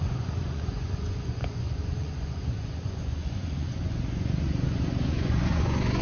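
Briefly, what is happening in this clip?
Road traffic: motorbikes and other vehicles passing one after another, each swelling up and fading away, over a steady low rumble.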